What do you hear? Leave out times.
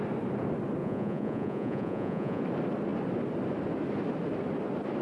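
Container ship's hull breaking through first-year sea ice: a loud, steady, dense noise with no single cracks standing out.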